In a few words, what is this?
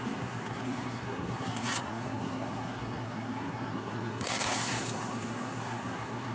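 fish splash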